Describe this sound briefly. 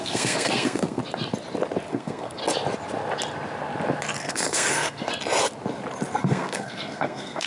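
Close-miked mouth sounds of a man eating rice by hand: wet chewing and lip-smacking clicks, with a few short breathy hisses.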